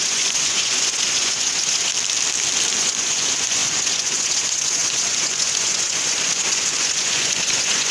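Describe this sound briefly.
Heavy rain pouring down in a steady, even hiss.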